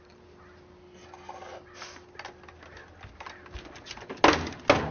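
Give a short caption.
Light knocks.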